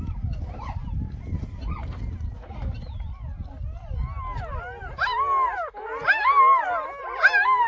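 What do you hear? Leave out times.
A litter of young puppies whining and whimpering.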